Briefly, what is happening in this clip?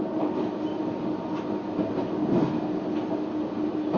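Interior running sound of a Nishitetsu 313 series car above its cardan-drive motor bogie: a steady motor and gear hum.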